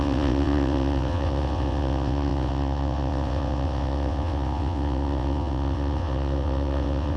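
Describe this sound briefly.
Pescarolo LMP1 prototype race car's engine idling steadily, a deep low hum with even, unchanging tones and no revving.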